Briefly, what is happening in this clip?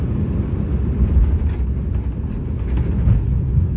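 Cabin noise of an Embraer E190-E2 airliner rolling along the runway after landing: a loud, steady low rumble of engines and wheels.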